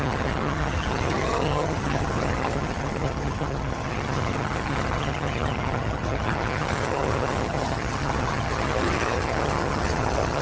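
Steady wind buffeting the microphone over small waves lapping and splashing against the shoreline rocks.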